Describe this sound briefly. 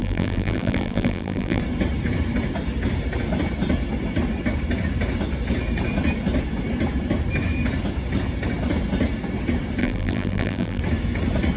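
Avanti West Coast passenger train running past on the far tracks.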